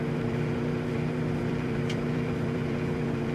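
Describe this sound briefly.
Microwave oven running with a steady hum.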